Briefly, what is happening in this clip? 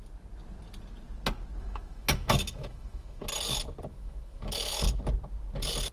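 Ratchet wrench worked in short runs of clicking, about six of them spread out, tightening the steering wheel onto its column. A few sharp knocks fall in between.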